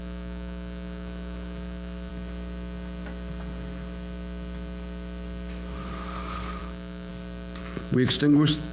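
Steady electrical mains hum, a low buzz with its overtones, in a quiet hall. A short burst of a voice comes about seven and a half seconds in.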